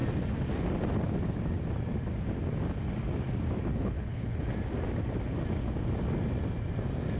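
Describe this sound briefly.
Quad bike (ATV) engine running steadily while riding, with wind buffeting the microphone.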